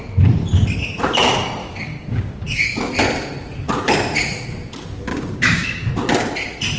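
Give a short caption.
Squash rally.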